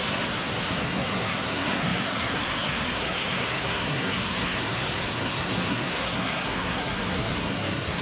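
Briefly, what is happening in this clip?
Waterfall: the steady rush of falling water, an even noise with no breaks.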